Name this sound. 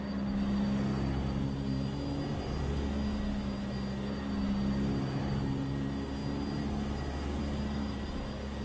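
vacuum cleaner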